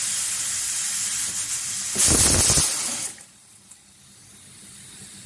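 Stovetop aluminium pressure cooker whistling: steam hisses out past the weight valve, swells to a louder blast about two seconds in, then drops off sharply a second later to a faint hiss. The whistle is the sign that the cooker has come up to full pressure.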